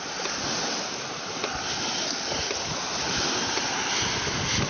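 Small waves breaking and washing up a sandy shore, a steady surf hiss, with wind buffeting the microphone.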